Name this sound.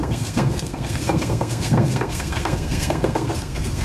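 paintbrush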